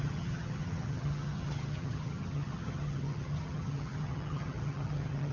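Steady loud low rumble of a canal boat's engine under way, with wind buffeting the microphone.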